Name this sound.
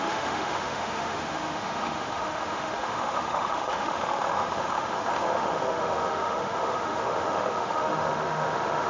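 aircraft engine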